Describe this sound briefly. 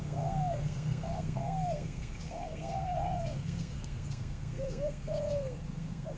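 Doves cooing over and over, short coo phrases following one another with only brief gaps.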